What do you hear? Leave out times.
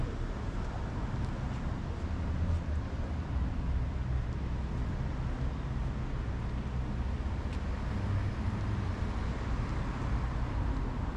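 City street traffic.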